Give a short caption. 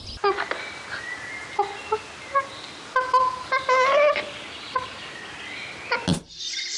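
A string of different livestock calls one after another.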